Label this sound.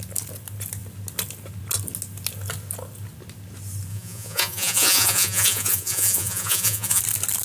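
plastic bag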